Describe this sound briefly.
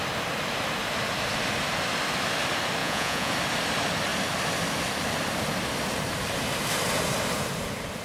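Small sea waves breaking and washing over rocks onto a sand and pebble beach, a steady surf wash with a few louder breaks.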